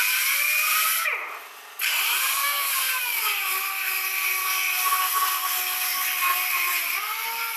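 A hand-held electric power tool running with a steady whine whose pitch wavers slowly as the load changes. About one and a half seconds in it winds down and stops, then starts up again and runs on.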